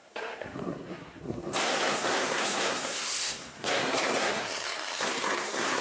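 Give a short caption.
Zena Superblitz 500-gram multishot fireworks cake firing.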